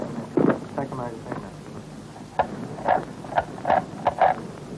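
A brief shout, then rifles firing blank rounds: about six short, sharp reports in quick succession over about two seconds.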